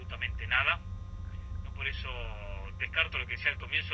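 Speech heard over a telephone line, thin and narrow-sounding, with a steady low hum underneath.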